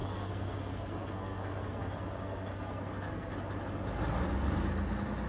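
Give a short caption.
Plymouth switcher locomotive's engine running as it pulls a caboose along, with a steady low drone.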